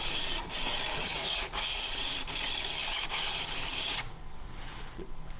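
Edge of a steel bandsaw-blade scraper blank rubbed back and forth on 320-grit sandpaper over a hard flat surface, about five strokes with a short break at each reversal, stopping about four seconds in. The edge is being honed flat and free of nicks before a burr is turned on it.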